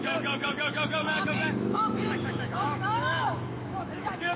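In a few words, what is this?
shouting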